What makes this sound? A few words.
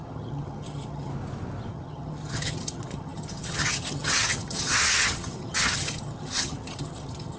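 footsteps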